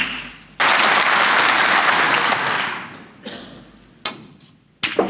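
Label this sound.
applause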